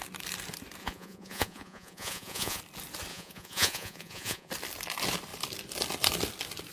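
Crinkly plastic packaging on a Pokémon card box being handled and torn, giving irregular crackles with a few sharper snaps, the loudest about three and a half seconds in.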